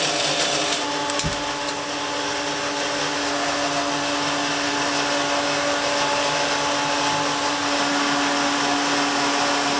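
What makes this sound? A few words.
stand mixer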